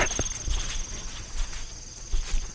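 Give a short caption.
A dog panting hard and fast.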